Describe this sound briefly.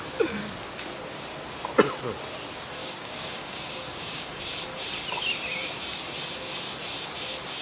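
Insects trilling steadily in the background.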